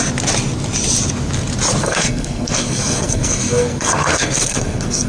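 Pages of a spiral-bound book being turned by hand: paper rustling, with two louder page turns about one and a half seconds in and again about three and a half seconds in.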